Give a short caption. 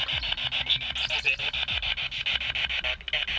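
Ghost-hunting spirit box sweeping through radio stations.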